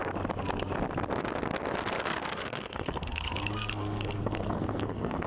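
1992 Toyota Camry LE with aftermarket muffler and cold-air intake, heard from inside the cabin while driven hard through an autocross course: the engine working under load over loud wind and tyre noise. A steadier pitched engine note stands out about three and a half seconds in.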